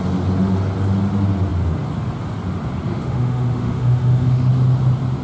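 Diesel locomotive hauling a loaded freight train slowly toward the listener, its engine running with a low, steady hum. The engine note shifts higher about halfway through and holds there.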